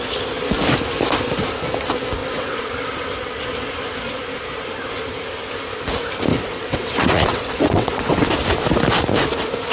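Honey bees buzzing in a steady hum around a cut-out comb, with scattered clicks and knocks from handling. The loudest knocks come in a cluster about seven and a half seconds in.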